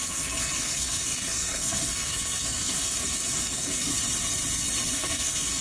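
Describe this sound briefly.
Steady, even hiss of running water, like a tap running, with no other distinct events.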